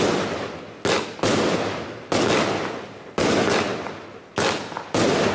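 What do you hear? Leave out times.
Piromax Explosion 61, a 61-shot 25 mm fireworks cake, firing its shots in a steady string.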